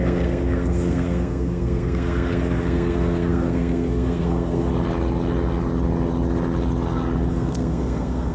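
A steady low motor hum that holds one pitch throughout.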